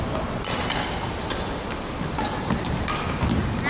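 Several short, sharp taps and clicks at irregular intervals, about seven in all, over a steady faint background hum.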